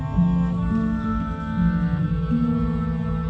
Kienitz, Letschin, Kirchencafe - Tempeljazz, concert
stepping inside the church, listening to a concert by Manfred Sperling, Papasax and Nikolas Fahy, remarkable sounds of a Hang, a new percussive instrument
(Sony PCM D50, DPA4060)